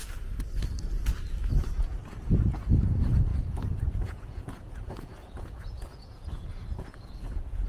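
Footsteps of a person walking on a worn asphalt road, a steady run of short steps. A louder low rumble comes in about two seconds in and lasts about a second.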